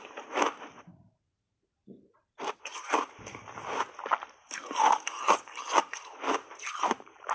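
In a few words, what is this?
ice crunching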